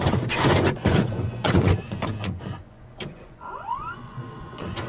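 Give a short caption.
VCR mechanism loading and starting a videotape: a run of mechanical clicks and clunks over a motor whir.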